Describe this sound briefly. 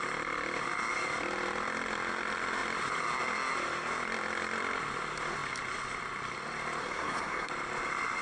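Dirt bike engine running under changing throttle on a rough desert trail, with wind rush on the mounted camera's microphone and scattered sharp clicks and knocks from stones and bumps.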